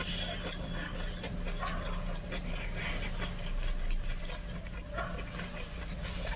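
A person chewing food, with many small wet mouth clicks and smacks, over a steady low hum.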